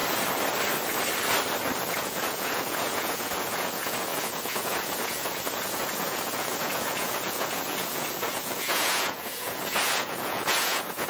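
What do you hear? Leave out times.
Han's Laser fiber laser cutting machines cutting thin stainless steel sheet: a steady, loud hiss of the cutting head's gas jet as it burns through the metal.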